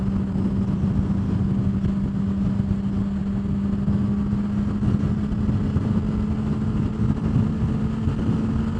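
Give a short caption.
Honda CBR600RR's inline-four engine running at a steady highway cruise under a dense rush of wind.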